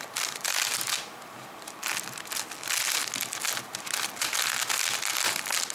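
Plastic 5x5 puzzle cube being turned fast by hand, its layers clicking and clacking in quick irregular bursts.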